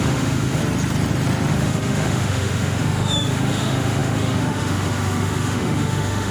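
Motorcycle riding along at a steady pace: engine running with road and wind noise. A few short high chirps come through about halfway.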